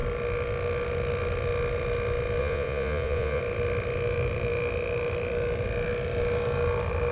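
Robinair 6 CFM vacuum pump running steadily with a constant whine while evacuating an air conditioner's line set, which is at a deep vacuum of about 400 microns.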